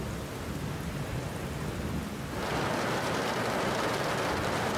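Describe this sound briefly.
Heavy rain with thunder.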